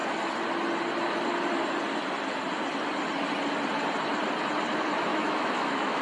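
Steady rushing noise of a wet city street, a dense hiss with a faint low hum under it, cutting off abruptly near the end.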